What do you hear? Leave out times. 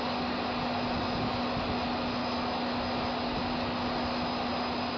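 Loud, steady drone of drilling-rig machinery on the rig floor: a constant hum-tone over an even roar that does not change.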